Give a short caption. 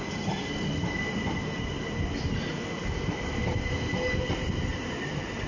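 Southern Class 377 Electrostar electric multiple unit moving past along the platform: a low rumble with irregular knocks from the wheels and a steady high whine.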